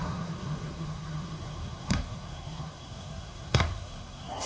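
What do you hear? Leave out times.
A few short sharp knocks over a steady low hum and hiss.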